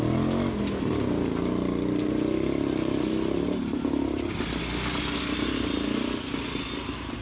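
Motorcycle engine running close by, its pitch rising and falling with the throttle, fading near the end.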